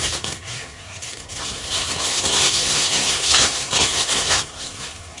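Thin plastic bag crinkling and rustling as crisp baked puff-pastry cake layers are handled and pressed inside it, in irregular spurts that are busiest in the middle, with a sharp click near the middle.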